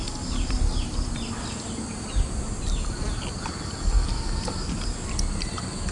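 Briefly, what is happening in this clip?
Outdoor insect chorus.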